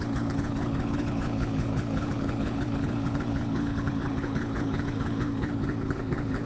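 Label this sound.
snowmobile engine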